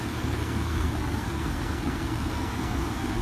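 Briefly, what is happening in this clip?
Steady rushing splash of a pond's spray fountain.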